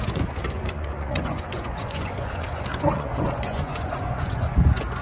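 Two small dogs scrambling and play-wrestling on a wooden deck: scattered light clicks and metallic jingling of their tags. A single low thump about four and a half seconds in.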